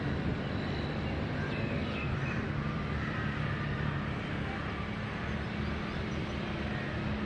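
Steady outdoor background noise: a continuous low hum with faint high chirps scattered through it.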